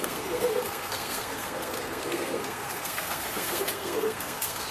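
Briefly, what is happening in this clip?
A loft full of domestic tumbler pigeons cooing, with low wavering coos repeating and overlapping throughout. Scattered sharp clicks and rustles sound among the calls.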